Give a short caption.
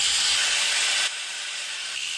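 Angle grinder with a cutting disc cutting into a small steel plate, a loud steady grinding hiss.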